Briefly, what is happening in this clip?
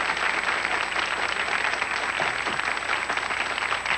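Studio audience applauding: many hands clapping in a dense, even patter.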